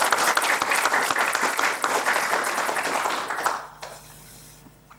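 An audience of a few dozen people applauding, with a dense patter of hand claps that dies away about four seconds in.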